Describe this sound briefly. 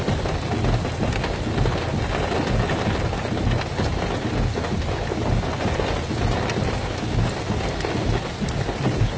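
Wind buffeting the microphone: a steady, rumbling rush of noise with no distinct events.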